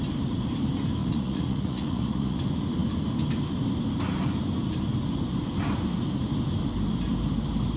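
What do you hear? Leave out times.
Steady rumble and hiss of machinery around a parked airliner on an airport apron.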